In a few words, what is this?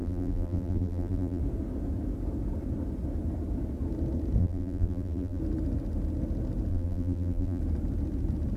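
diesel locomotive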